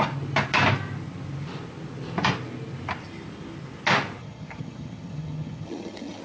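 Rusty steel foot-pump parts (the pedal frame and the pump barrels) being set down in a galvanized metal tray: about six light metallic knocks and clacks, the loudest just after four seconds in as a barrel is put down.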